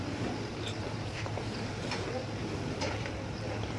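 Wire skimmer and spatula clicking against a wok while fried potato chips are scooped out of the oil: a handful of sharp, irregular metal clicks over a faint steady low hum.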